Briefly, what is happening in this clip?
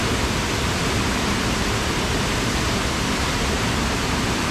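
A woodland stream in spate rushing over a small waterfall.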